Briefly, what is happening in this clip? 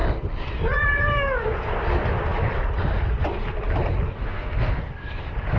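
Wind on the microphone and the rumble and rattle of a cyclocross bike racing over rough ground.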